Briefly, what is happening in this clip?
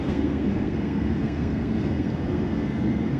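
Steady low drone of a standing WAP-5 electric locomotive's running machinery.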